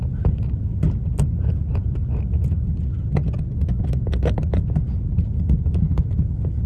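Steel dental pick picking and scraping at hardened, dried-out brown circuit glue on a circuit board, making irregular sharp clicks and small scratches over a low steady hum.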